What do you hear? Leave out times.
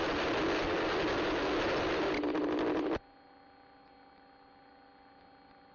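Loud steady rushing noise over a helicopter's radio channel, with no words.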